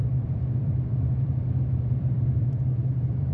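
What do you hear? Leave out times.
Steady road and engine noise of a car cruising on a highway, heard from inside the cabin: a low drone over tyre rumble.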